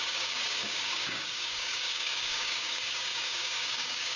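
Pot of crab and vegetables sizzling and hissing steadily on the stove as it steams.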